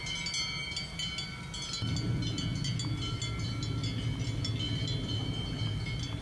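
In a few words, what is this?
bells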